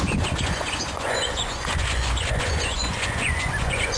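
Jogging footsteps on a gravel path, irregular soft thuds over a low rumble from the camera being carried along.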